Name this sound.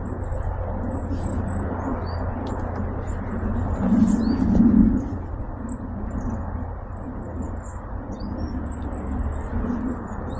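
birds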